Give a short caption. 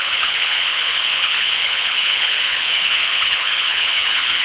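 Model freight train rolling past on the layout track.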